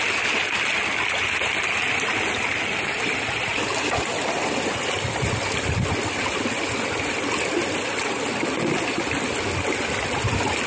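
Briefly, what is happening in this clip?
Water splashing and trickling steadily as water and small fish are scooped by plastic mug out of the belly of a lifted bamboo-framed lift net.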